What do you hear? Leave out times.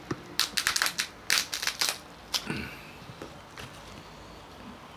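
Cooked king crab shell being snapped and cracked apart by hand.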